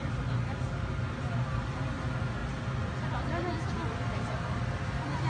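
A ferry's engine running with a steady low drone, under the voices of passengers talking.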